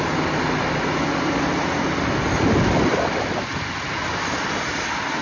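Caterpillar 6015B hydraulic mining excavator working under load: its engine gives a steady low drone under a loud rushing noise, with a louder surge about two and a half seconds in.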